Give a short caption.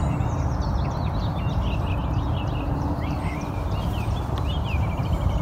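Small birds singing, with many quick chirps and trills, over a steady low outdoor rumble.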